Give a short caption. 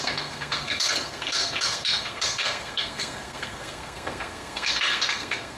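Hand tool working the rear axle chain adjuster of a Yamaha R1 motorcycle, tensioning the chain.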